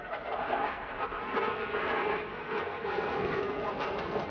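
Jet noise from a Panavia Tornado's twin Turbo-Union RB199 turbofans as the jet flies a display pass. The noise is loud and steady, with a rough crackle toward the end.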